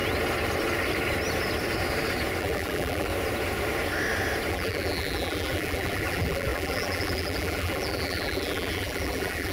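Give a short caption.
Low, steady rumble of a distant diesel locomotive, slowly getting quieter, with small birds chirping over it in several short falling chirps.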